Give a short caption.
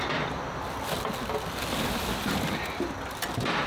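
Plastic wrapping rustling and crinkling as smoker parts are handled and lifted out of a cardboard box, with a few knocks of the parts.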